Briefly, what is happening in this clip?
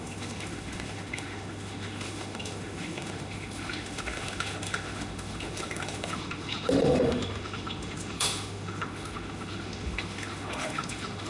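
Thick blended pineapple, cucumber and ginger juice pouring from a blender jug and splattering into a mesh strainer, draining steadily.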